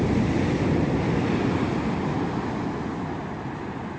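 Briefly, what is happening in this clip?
Ocean surf breaking and washing up a sandy beach, with some wind on the microphone. It comes in three swells.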